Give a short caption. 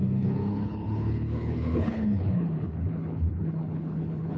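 Turbocharged VR6 engine of a VW Golf 3, heard from inside the cabin, pulling under acceleration with its pitch rising slowly.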